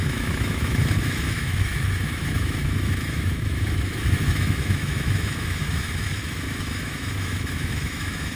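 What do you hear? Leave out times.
Kawasaki KLR 650's single-cylinder four-stroke engine running as the motorcycle is ridden along.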